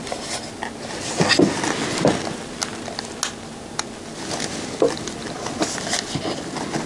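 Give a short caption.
Plastic case of an Inverto LNB being pried and cut open with a utility knife.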